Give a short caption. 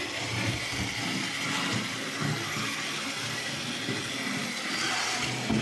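Model railway trains and a model tram running on the layout: a steady rushing hiss of their motors and wheels on the track, with a faint steady high whine.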